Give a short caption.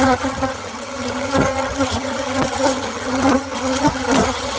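Swarm of honeybees buzzing around an opened hive as frames of comb are lifted out, a loud steady hum with a low pitch, broken by frequent short knocks and bumps.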